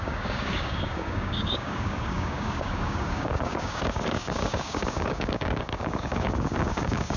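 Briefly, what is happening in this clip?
Car road noise heard from inside the cabin while driving.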